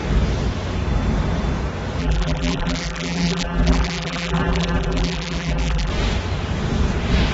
Litvínov, Czech Republic - Gas flares in the wind, Unipetrol, Litvinov
Totally surrounded by kilometers of gleaming pipes, towers and storage tanks.
20 October 2016, ~14:00